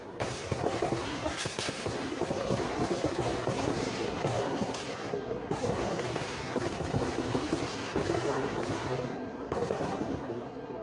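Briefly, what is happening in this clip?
Heavy, sustained gunfire.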